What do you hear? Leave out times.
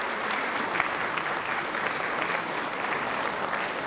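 A large seated audience applauding steadily: many hands clapping at once.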